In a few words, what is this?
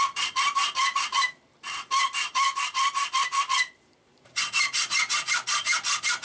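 hacksaw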